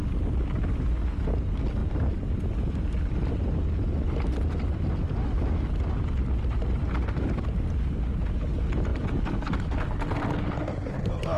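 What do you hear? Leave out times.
Wind buffeting the microphone of a camera on a Trek Remedy mountain bike descending fast on a dirt singletrack, a loud, steady rumble. Through it run the knobbly tyres on the dirt and frequent short knocks and rattles of the bike over roots and bumps.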